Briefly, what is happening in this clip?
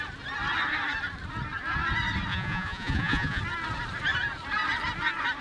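A large flock of pink-footed geese calling in flight overhead: a continuous, dense chorus of many overlapping honking calls.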